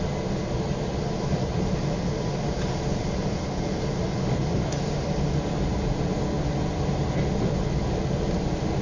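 Izukyu 2100 series electric train running at speed, heard from inside the carriage: a steady low rumble of wheels on rails and running gear.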